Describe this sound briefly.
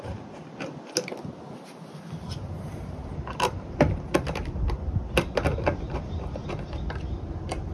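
Irregular light clicks and knocks as the top of a water filter housing is handled and fitted back into place.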